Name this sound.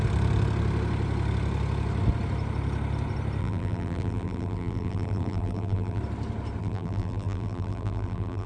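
tractor engine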